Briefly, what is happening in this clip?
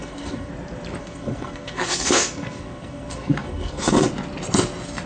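Close-miked chewing and lip smacking as a mouthful of gwamegi wrapped in raw seaweed is eaten.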